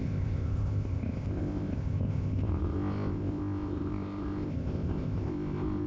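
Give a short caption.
Off-road motorcycle engine running hard, its pitch rising and falling over and over as the throttle opens and closes.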